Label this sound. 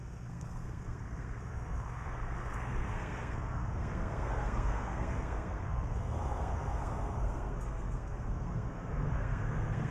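vehicle engine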